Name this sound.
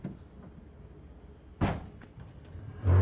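car trunk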